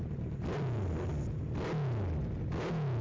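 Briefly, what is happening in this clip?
Suzuki Hayabusa's inline-four engine running through an aftermarket slip-on exhaust.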